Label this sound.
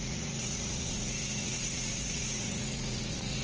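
sheep shears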